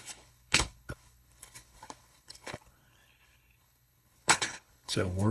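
A stack of trading cards being handled and sorted: one sharp click about half a second in, then a few lighter clicks and faint rustling.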